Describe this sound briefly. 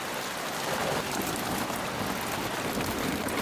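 Water splashing and churning as a crowded pond of trout thrash at the surface while being scooped out with a long-handled dip net, over a steady rush of running water.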